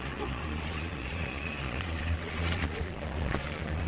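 Steady low engine and road rumble of a moving vehicle, heard from on board, with wind buffeting the microphone.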